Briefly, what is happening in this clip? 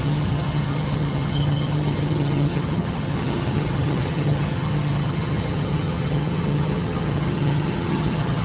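Coach's diesel engine running steadily at low speed, heard from inside the cab.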